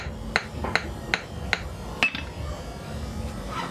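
Light hammer blows on a hand-held chisel or punch set on hot steel, about six sharp taps at an even pace of roughly two and a half a second, stopping about two seconds in.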